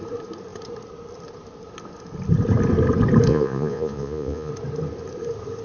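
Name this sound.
scuba bubbles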